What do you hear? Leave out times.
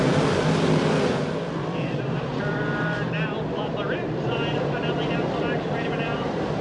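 Engines of 358 Modified dirt-track race cars running loud and steady, with voices talking close by over the engine noise.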